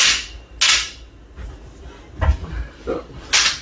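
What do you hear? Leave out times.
Sharp clicks and knocks from the folding sofa bed's metal frame and backrest hinges as the upholstered backrest is raised and folded.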